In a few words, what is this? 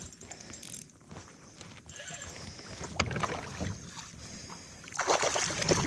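water splashing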